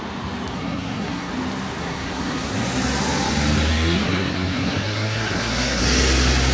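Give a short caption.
Road traffic: two motor vehicles pass close by one after the other.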